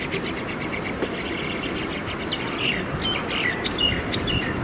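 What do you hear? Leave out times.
Common myna nestlings giving raspy, rapidly pulsed begging calls in repeated bouts.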